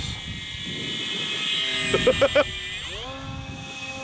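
Electric motor and propeller of a Durafly Goblin Racer RC plane whining in fast flight: a steady high-pitched whine that drops sharply in pitch about three seconds in and carries on at a lower pitch.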